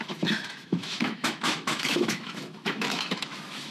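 A woman sobbing in short, gasping breaths, a few to the second, dying away about three seconds in.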